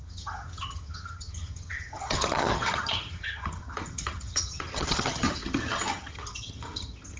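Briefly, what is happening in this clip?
Water dripping and sloshing inside a rock sea cave: scattered drips and small splashes over steady lapping, with several louder splashes along the way.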